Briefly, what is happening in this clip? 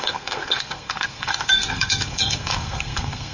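Stone mortar and pestle with a metal spoon and peeled garlic cloves.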